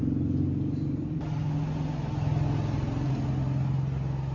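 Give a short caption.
A motor vehicle engine running with a low, steady rumble.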